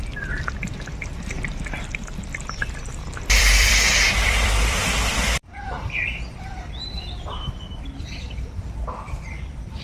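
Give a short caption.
Chicken frying in a karahi.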